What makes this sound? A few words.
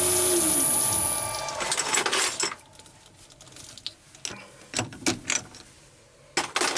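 lathe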